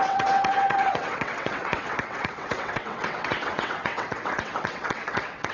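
A small audience applauding, dense clapping that gradually thins and fades, with a short whistle-like tone about a second long at the start.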